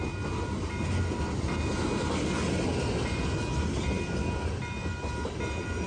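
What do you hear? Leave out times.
Loaded coal hopper cars of a long freight train rolling past close by.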